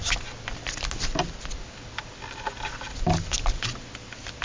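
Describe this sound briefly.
Handling noises as masking tape is pulled, pressed onto a car's painted body panel and a small stick-on badge is fitted against it: scattered clicks, crinkles and light taps.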